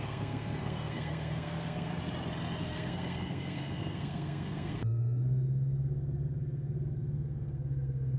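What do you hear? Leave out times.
Assault Amphibious Vehicle diesel engines running under load, their low note stepping up and down in pitch with a thin whine climbing above it. The sound changes abruptly a few times.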